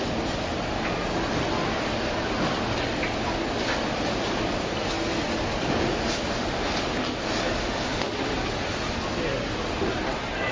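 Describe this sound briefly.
Swordfish fish cakes deep-frying in large pans of hot oil, sizzling steadily, with metal and wooden utensils knocking and scraping against the pans.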